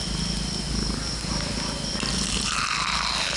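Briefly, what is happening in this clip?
A cat eating a bite of soft omelette: faint chewing and licking over a low steady rumble.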